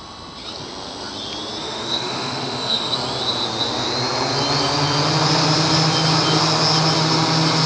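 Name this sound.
drone motor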